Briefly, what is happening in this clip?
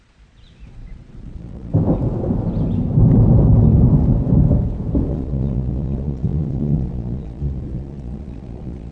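Rolling thunder.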